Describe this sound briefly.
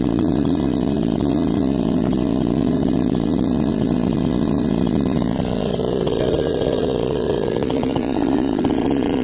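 Low-cost two-stroke chainsaw idling steadily, its engine note wavering a little.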